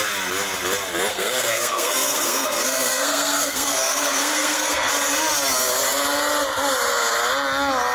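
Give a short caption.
Quad bike (ATV) engine revving hard and repeatedly during stunt riding.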